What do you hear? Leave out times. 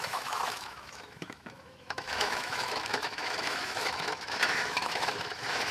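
Quail eggs in their shells clattering against each other and a stainless steel bowl as they are poured in and rubbed by hand while being washed.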